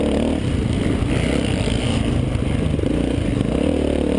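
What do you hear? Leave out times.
Honda XR500's single-cylinder four-stroke engine being ridden hard on a dirt track, its pitch rising and falling repeatedly as the rider opens and shuts the throttle through the gears. Heavy wind rush on the helmet-mounted camera runs under it.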